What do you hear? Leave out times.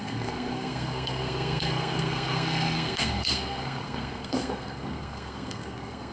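Metal spoon clicking and scraping against a ceramic plate as rice is scooped up: about six sharp clicks.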